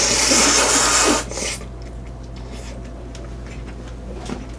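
Jjamppong noodles slurped up from the bowl in one loud, hissing slurp lasting about a second and a half. A few faint clicks follow.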